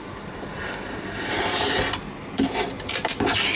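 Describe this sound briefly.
Utility knife cutting through printed card: a series of scratchy cutting strokes.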